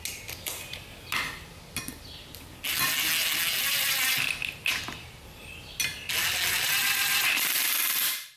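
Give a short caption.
DeWalt 20V cordless drill running in three short bursts, driving hex flange head screws that fasten a T56 clutch slave cylinder to an aluminium adapter plate. Light clicks of small metal parts and screws being handled come before and after the bursts.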